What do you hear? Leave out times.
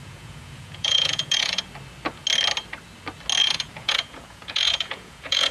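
Ratchet wrench with a 27 mm socket turning a motorcycle front fork's suspension adjuster.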